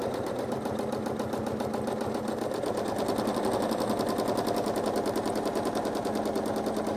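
Sewing machine running steadily at high speed while free-motion quilting, the needle stitching through the quilt layers in a rapid, even rattle.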